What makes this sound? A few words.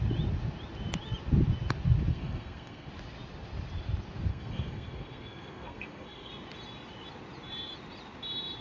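wind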